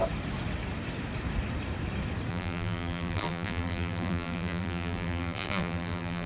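Light clacks of a kitchen knife and wooden cutting board being handled on a wooden table: one sharp click about halfway through and a quick double click near the end. Underneath is a steady low outdoor background.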